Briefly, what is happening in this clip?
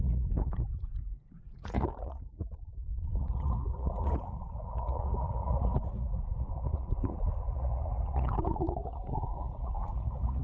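Loud, muffled rush and gurgle of churned water and bubbles, heard through a camera microphone held underwater in a swimming pool, as a swimmer kicks with short swim fins.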